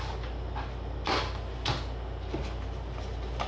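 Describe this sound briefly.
Hands handling a smartphone and its cardboard retail box on a table, over a steady low hum.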